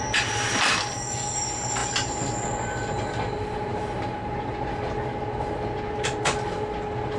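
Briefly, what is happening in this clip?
Cab noise of a moving Siemens diesel locomotive: steady running noise with a constant whine, and a few sharp knocks from the wheels on the track.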